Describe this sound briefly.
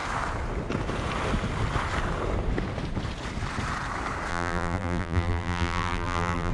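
Wind rushing over the microphone of a skier's body-mounted camera, over the skis' edges scraping across hard-packed piste snow.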